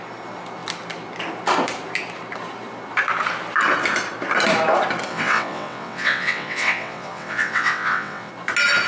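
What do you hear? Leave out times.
Eggs being cracked into a stainless steel mixing bowl: a scatter of sharp taps and clinks of shell against metal.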